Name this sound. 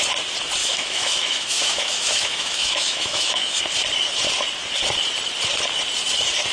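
footsteps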